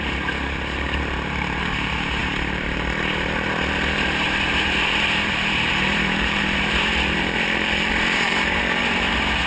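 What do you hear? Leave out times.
Dirt bike engine running under way on a gravel road. Its note steps up and down, with brief drops several times as the throttle is rolled off and back on.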